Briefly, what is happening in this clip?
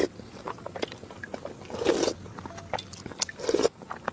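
Close-miked chewing and wet mouth sounds of a person eating whole boiled eggs soaked in chili oil.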